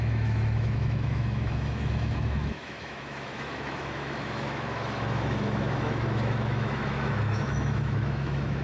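Heavy diesel engine of earth-moving machinery running with a steady low drone. The drone drops off suddenly about two and a half seconds in, then builds back up over the next few seconds.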